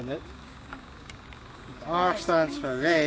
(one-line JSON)
{"title": "Volunteer Park, Hawick, Scottish Borders, UK - Fish ID, River Teviot", "date": "2013-06-13 13:31:00", "description": "Biologist teaches families how to identify fish in the River Teviot in Hawick, Scottish Borders. How do you tell trout from salmon? Ron Campbell from the Tweed Foundation puts the children on the spot. Sound of generator in background.", "latitude": "55.42", "longitude": "-2.80", "altitude": "109", "timezone": "Europe/London"}